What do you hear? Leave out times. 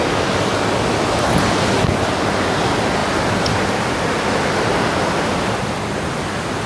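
A mountain stream rushing steadily.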